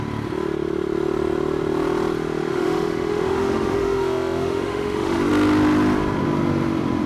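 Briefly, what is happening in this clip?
Husqvarna SMR 510 single-cylinder motorcycle engine under way, its revs climbing and dropping again and again as it accelerates between bends and backs off into them.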